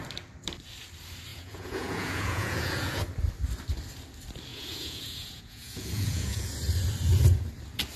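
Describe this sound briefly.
Rubbing and scraping noises in four bursts.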